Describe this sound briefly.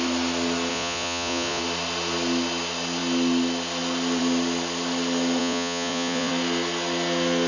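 Griot's Garage 6-inch dual-action random orbital polisher running steadily, a microfiber pad working compound over car paint.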